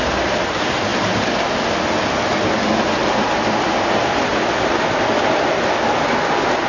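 O gauge three-rail model passenger train rolling along the track: its metal wheels and running gear make a steady rushing noise with no breaks.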